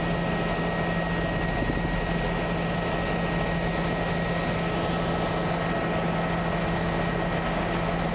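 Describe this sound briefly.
Steady engine and airflow noise inside the cabin of a small aircraft in flight: a constant low hum with two faint steady higher whines over a wide hiss.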